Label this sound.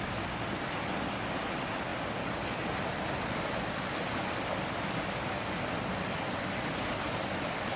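waterfall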